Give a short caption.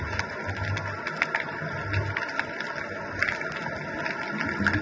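Underwater ambience heard through a GoPro's waterproof housing: a dense, steady crackling of many fine clicks, muffled and filtered.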